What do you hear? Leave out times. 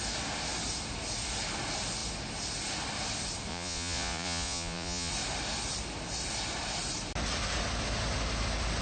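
High-pressure water jet blasting against a steel ship's hull: a dense, loud hiss of spray over a low engine drone from the washer's pump.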